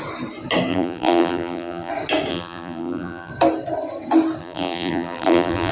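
A steel spoon stirring thick payasam in a stainless steel pot, clinking against the pot about nine times at irregular intervals, each clink ringing briefly. The stirring keeps the payasam from catching on the bottom.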